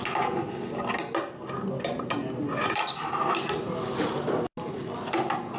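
A fingerboard on a wooden ramp: a run of sharp clicks and clacks as its tail pops and its metal trucks and small wheels land and roll on the wood, about a dozen in all, with a brief break about four and a half seconds in.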